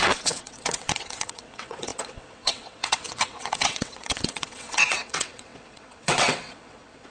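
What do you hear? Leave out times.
Handling noise: irregular knocks, clicks and rustles.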